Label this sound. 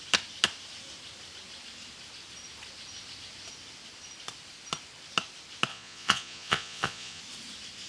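wood chopping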